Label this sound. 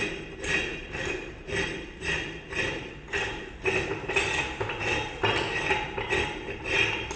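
valve bonnet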